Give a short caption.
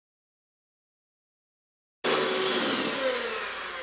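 A 20-year-old electric hand whisk beating double cream into thick whipped cream.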